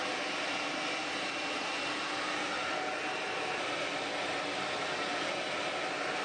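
Handheld hair dryer blowing steadily while drying hair: a constant, loud rush of air with a faint steady whine in it.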